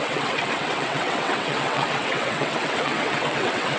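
Steady rush of a fast-flowing, rain-swollen river.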